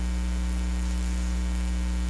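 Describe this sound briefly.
Steady low electrical hum, mains hum in the recording, holding at one level and pitch throughout with nothing else over it.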